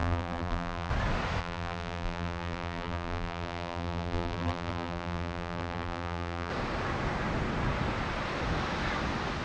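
Steady rush of surf as small waves break and wash up a sandy shore, with wind noise on the microphone.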